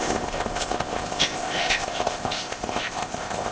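A cast-iron kettle of thick, steaming panhaus (scrapple) mush being stirred with a long paddle and ladled out, giving a steady hiss with several short scrapes and clinks.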